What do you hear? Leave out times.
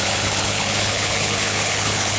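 Ursus 1614 Turbo tractor's six-cylinder turbo-diesel running steadily under load while hauling a slurry tanker.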